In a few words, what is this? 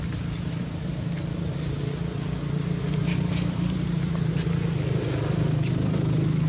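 engine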